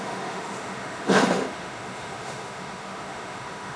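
A child blowing a raspberry against a toddler's skin: one short, buzzy blowing burst about a second in, lasting about half a second.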